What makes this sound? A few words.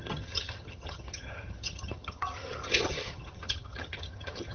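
cutlery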